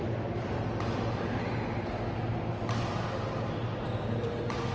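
Badminton rackets striking a shuttlecock: three sharp cracks, the last two loudest, over a steady background hum.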